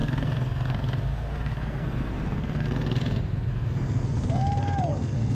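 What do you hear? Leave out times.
ATV (quad bike) engine running steadily under the rider, heard from the machine itself, with tyre and mud noise as it rides a wet dirt trail.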